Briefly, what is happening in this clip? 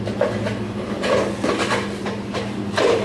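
Hard plastic ceiling-fan parts being handled, knocked together and set down, with rustling.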